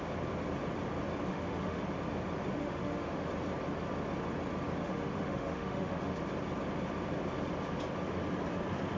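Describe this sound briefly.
A 2003 New Flyer D60LF articulated bus heard from inside the passenger cabin: its Detroit Diesel Series 50 diesel and Allison automatic drivetrain run steadily with road noise.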